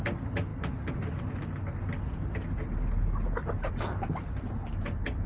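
Backyard hens clucking with a few short low notes about three and a half seconds in, amid scattered sharp taps and clicks, over a steady low rumble.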